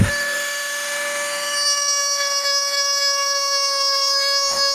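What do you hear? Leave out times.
Handheld electric rotary tool running at a steady high speed with a constant high whine while its bit grinds and carves into an ebony wood cup.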